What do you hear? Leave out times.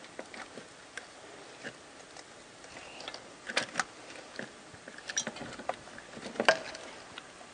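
Irregular small clicks and light taps of hard plastic and metal parts being handled by hand in an engine bay, as wiring-harness clips and fittings are worked loose around the lower intake manifold.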